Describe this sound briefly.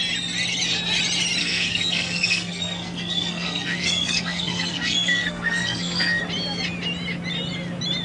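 A flock of gulls squawking.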